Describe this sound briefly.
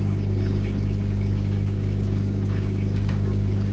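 Aquarium pump running with a steady low hum, with faint trickling water.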